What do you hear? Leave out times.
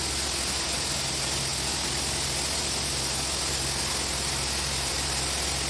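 Band sawmill running steadily, a continuous mechanical din of the saw and its engine while trembesi (rain tree) slabs are fed through it.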